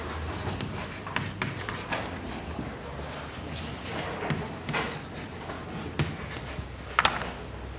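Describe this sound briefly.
Classroom writing sounds: chalk scratching and tapping on a chalkboard and pens scratching on notebook paper, with scattered small clicks and knocks.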